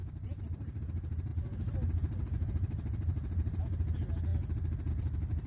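ATV engine idling steadily, an even low pulsing with no revving.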